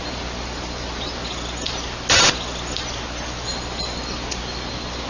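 Forest ambience with faint, high bird chirps over a steady hiss and low hum. A little over two seconds in, a short, loud burst of hiss cuts across it.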